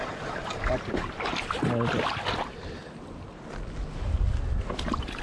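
A short burst of a person's voice about one and a half seconds in, over a steady rush of moving water, with a few light clicks.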